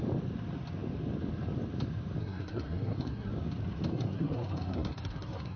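A vehicle driving slowly over an unpaved dirt road: a rough, uneven rumble of engine and tyres with wind buffeting the microphone, and a run of sharp clicks in the second half.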